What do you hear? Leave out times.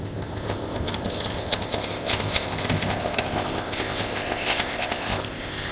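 HO scale model steam locomotive and freight cars rolling along the track past the microphone.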